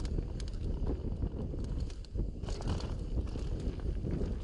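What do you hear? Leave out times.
Mountain bike descending a loose gravel trail, heard from a chest-mounted action camera: tyres crunching over stones with constant clattering and rattling from the bike, under a heavy wind rumble on the microphone.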